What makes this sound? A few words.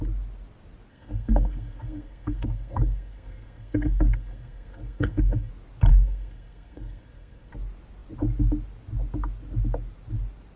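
kayak hull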